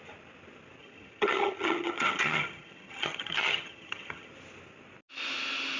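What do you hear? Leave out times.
Short plastic clicks and knocks as the food processor's grating disc and lid are fitted.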